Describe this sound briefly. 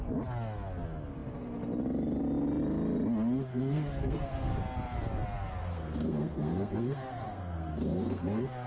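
Yamaha YZ125 two-stroke dirt bike engine revving up and falling back again and again as it accelerates and shifts.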